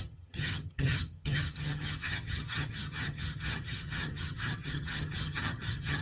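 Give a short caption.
Hand wire brush with brass bristles scrubbed rapidly back and forth over a rusty hatchet head held in a bench vise, scraping off the rust. The strokes come in quick, even runs, broken by a few short pauses.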